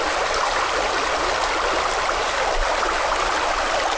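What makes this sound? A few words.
stream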